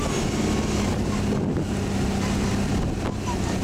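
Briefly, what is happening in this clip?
ATV engine running steadily while riding.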